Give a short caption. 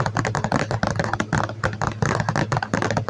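Rapid, dense clicking and scratching from fingers tapping and handling a cardboard box held close to the microphone.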